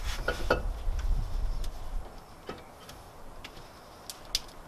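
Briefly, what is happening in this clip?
Scattered light metallic clicks and knocks as an LS1 cylinder head is handled and seated over its head studs.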